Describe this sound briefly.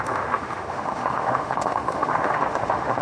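A pot of stew bubbling steadily over a wood fire, with the fire crackling in small scattered pops.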